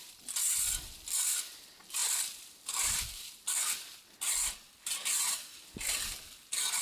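Leaf rake scratching through dry fallen leaves and the frozen top layer of soil, in quick regular strokes a little more than one a second, each a short dry rasp.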